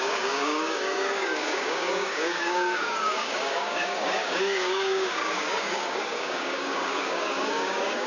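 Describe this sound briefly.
Several large-scale radio-controlled Formula 1 cars racing together, their small two-stroke petrol engines buzzing at once, each pitch rising and falling as the cars accelerate down the straights and ease off into the corners.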